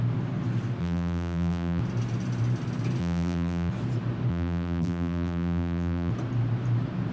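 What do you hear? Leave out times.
Steady low mechanical hum of an indoor shooting range's ventilation and motorised target carrier running, with a few faint clicks.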